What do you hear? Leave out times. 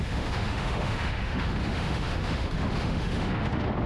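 Wind rushing over the microphone of a skier's body-mounted camera during a fast descent, mixed with skis sliding on the snow.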